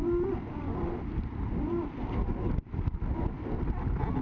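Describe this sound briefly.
Wind buffeting the microphone and water rushing and splashing along a sailing dinghy's hull as it sails fast, a loud, steady, low rumbling noise with spray hitting the camera.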